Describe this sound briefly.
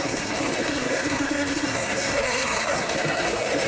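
Electric drivetrain of an MST CFX-W 1/10-scale RC rock crawler with a 550 brushed motor, whining as it crawls over rock. The pitch wanders up and down as the throttle changes.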